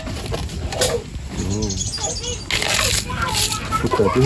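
A sharp metallic clank about two and a half seconds in, from a cooking pot being handled, with faint talk around it.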